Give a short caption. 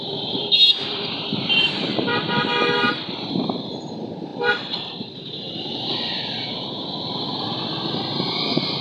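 Street traffic heard from a moving two-wheeler: steady engine and road rumble with wind on the microphone.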